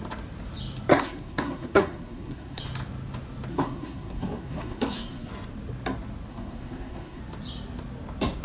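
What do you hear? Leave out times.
Stanley knife cutting and stripping the insulation from a black solar cable, heard as irregular sharp clicks, scrapes and taps of the blade, cable and tools against the workbench. A low steady hum sits underneath.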